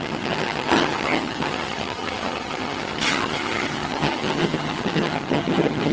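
Truck-mounted crane running as it lowers a heavy portable compressor onto a flatbed truck: a steady mechanical running noise with two sharp metallic clanks, about half a second in and about three seconds in, and louder rattling and knocking toward the end.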